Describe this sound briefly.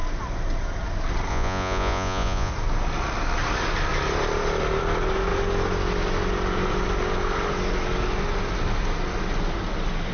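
City street ambience: road traffic running past, with people's voices in the background.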